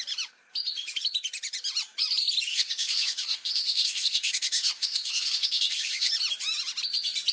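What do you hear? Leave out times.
A flock of whistling ducks (belibis) calling, played as a lure recording: a dense, continuous chorus of high-pitched whistled chirps.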